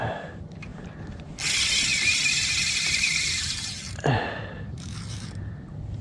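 Fishing reel's drag buzzing as a hooked school mackerel takes line, starting about one and a half seconds in and lasting about two and a half seconds.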